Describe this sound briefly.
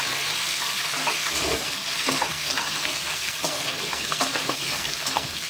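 Chillies and fenugreek seeds frying in hot oil: a steady loud sizzle full of small crackles, with stirring in the pan.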